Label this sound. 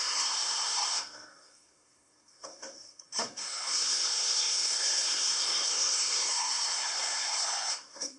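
cordless drill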